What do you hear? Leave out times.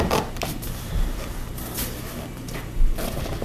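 Soft paper rustling and brushing as a hand moves over the open pages of a large coloring book, in a few brief scrapes and light taps.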